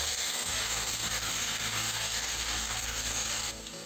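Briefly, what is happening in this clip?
Chopped onion and tomato sizzling steadily in hot oil in a frying pan, with a steady low hum underneath.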